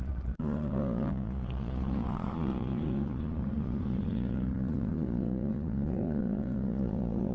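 CFMoto ATV engines running. For about a second a quad's engine runs close by with a quick pulsing beat; after a sudden cut comes a steady engine drone whose pitch rises and falls as the throttle is worked.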